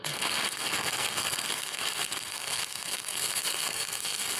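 CNC thermal cutting head cutting through sheet metal: a steady crackling hiss of the cut and its sparks, starting abruptly.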